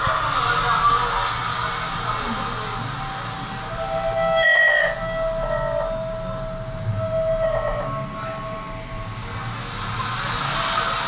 Degesch, eine Audioinstallation im Marzili
Jetzt Kunst 2011, Kunstausstellung in der Nachsaison, Rudy Decelière, Audiointallation, installation sonore, Degesch, le son est und nuée invisible, emplissant lair
16 October 2011, 15:40